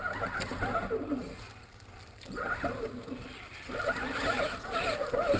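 Electric motor and drivetrain of an RC rock-crawler truck whining in three bursts as the truck drives through shallow creek water. The pitch wavers with throttle and load, over water splashing around the tyres.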